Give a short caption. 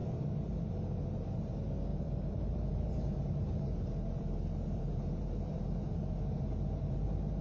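Double-decker bus's diesel engine and drivetrain heard from inside the upper deck while under way: a steady low drone.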